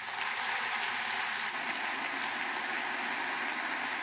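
Large audience of members of Congress giving a standing ovation, with dense, steady clapping that breaks out suddenly.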